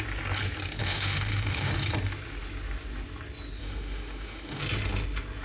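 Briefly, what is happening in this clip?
Handheld battery-powered milk frother running, its wire whisk spinning in a small plastic tub of powdered lorikeet food and water; a small-motor whir whose loudness rises and falls as the whisk is moved around.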